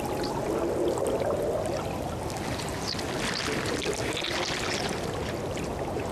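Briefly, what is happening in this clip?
Underwater ambience.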